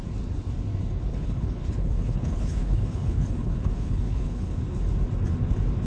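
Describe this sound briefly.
A car's engine and tyres on wet tarmac, heard from inside the cabin: a steady low rumble, with a few faint knocks from the road.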